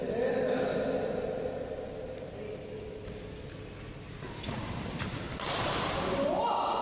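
Badminton rackets striking a shuttlecock during a doubles rally: two or three sharp hits about four and a half to five and a half seconds in. A player's loud shout follows near the end, with other players' voices early on.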